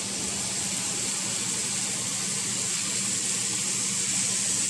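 Shredded cooked chicken with garlic and red onion sizzling steadily in oil in a pot over medium-high heat: an even high hiss.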